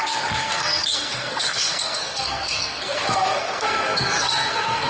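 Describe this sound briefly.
A basketball bouncing on a hardwood gym floor amid many voices of players and spectators, all echoing in a large hall.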